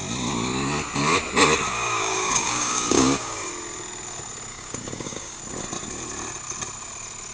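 Motocross dirt bike engine revving hard as it rides past close by, climbing and falling in pitch in two loud bursts about one and a half and three seconds in, then running on more quietly as it rides away.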